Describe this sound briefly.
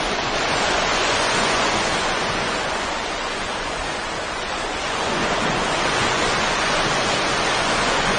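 Ocean surf breaking and washing onto a beach.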